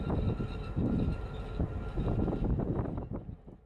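Wind on deck buffeting the microphone in uneven gusts, a low rumble that swells and eases, fading out near the end.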